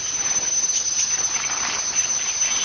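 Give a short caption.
A steady, high-pitched chorus of insects, two shrill pitches held without a break, with faint soft rustling underneath.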